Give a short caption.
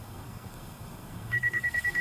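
A phone ringing tone.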